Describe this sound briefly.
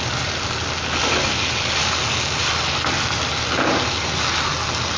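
Cabbage and freshly added eggs sizzling in a frying pan while a spatula stirs them, with scraping swells and a couple of sharp taps of the spatula against the pan.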